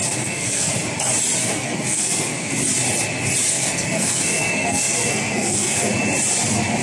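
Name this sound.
printing machine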